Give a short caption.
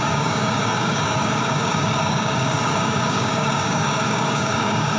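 Gas brazing torch burning with a steady, loud rushing noise while it heats a copper refrigerant line joint at a fridge compressor for brazing.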